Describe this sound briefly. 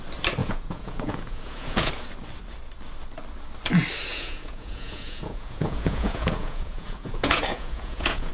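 Scattered rustles and soft knocks of a person shifting his body and legs on a bed and its bedding, over a steady low hum.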